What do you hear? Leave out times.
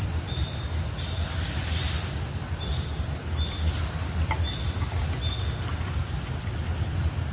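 Steady high-pitched chorus of insects trilling continuously, over a low rumble.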